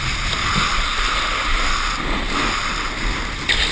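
Snowboard sliding over packed snow, a steady scraping hiss, with wind rumbling on the microphone. A short sharp knock about three and a half seconds in.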